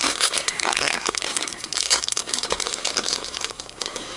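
A small packet of SLEC model-aircraft control horns being opened and handled: rapid crackling, loudest about a second in and dying away near the end.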